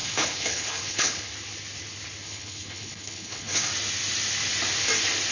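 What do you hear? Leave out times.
Food frying and sizzling in a metal kadai on a gas burner while a metal spatula stirs it, with frequent sharp taps and scrapes of the spatula against the pan.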